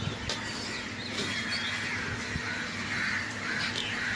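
Birds calling a few times in the background, over a steady low hum.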